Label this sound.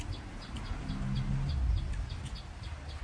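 bird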